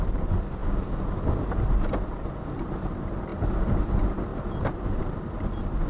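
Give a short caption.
Car driving, heard from inside the cabin through a dashcam microphone: a steady low rumble of engine and tyres on the road, with a few faint clicks and knocks.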